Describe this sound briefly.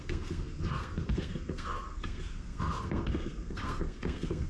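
Booted feet stepping and stamping in a steady high-knee march, many dull thuds in quick succession.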